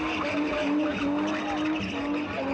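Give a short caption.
Car engine held at high revs while the rear tyres spin and skid through continuous donuts, with the engine note dipping briefly now and then.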